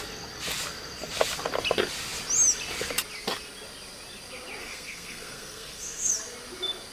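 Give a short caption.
Outdoor ambience: a steady high-pitched insect drone, with scattered short bird chirps and whistles.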